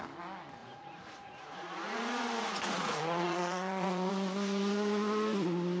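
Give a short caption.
Audi S1 RX rallycross car's turbocharged four-cylinder engine idling.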